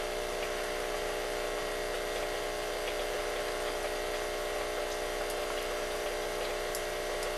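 Deer mouse gnawing on a small peeled oak stick: a few faint, scattered ticks over a steady hiss and electrical hum.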